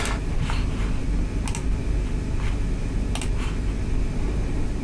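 Computer mouse clicks: a few sharp single clicks spaced a second or two apart, with a quick double click about three seconds in, after a brief rustle near the start.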